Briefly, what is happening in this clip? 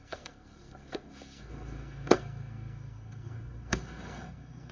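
Sharp plastic clicks and scraping from hands handling a Toshiba RT-SX26 radio cassette recorder's front panel and working its slide switches.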